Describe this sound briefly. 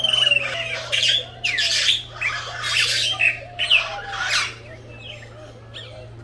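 A chorus of free-roaming aviary birds.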